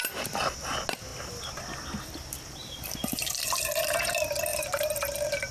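A heavy chopper blade strikes a coconut shell twice, about a second apart, with sharp cracks. From about three seconds in, coconut water trickles from the cracked coconut into a steel mug.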